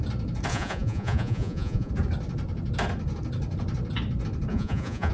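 Metal tongs clicking and scraping on a foil-lined roasting pan as strips of roast pork are turned over: a few light scattered clicks and a short scrape, the sharpest tap about three seconds in.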